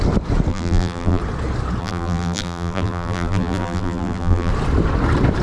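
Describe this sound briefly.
Wind buffeting the microphone over the wash of choppy sea around a small boat.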